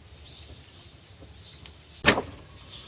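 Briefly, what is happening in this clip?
Water in a plastic basin as whole plucked chickens are rubbed and rinsed by hand.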